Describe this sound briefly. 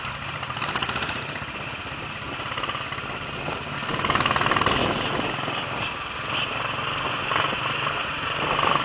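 Royal Enfield single-cylinder motorcycle engine running at road speed, with wind rushing over the microphone.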